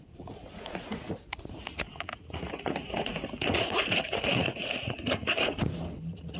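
A plastic snack bag rustling and crinkling in the hand, with scattered light clicks and taps.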